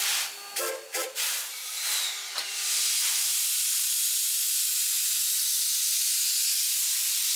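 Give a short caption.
JNR Class C11 steam locomotive hissing loudly as it lets off steam.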